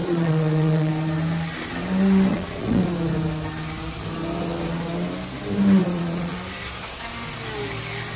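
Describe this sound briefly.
Angle grinder with a sanding disc sanding teak wood: a high motor whine that wavers up and down as the disc is worked over the wood.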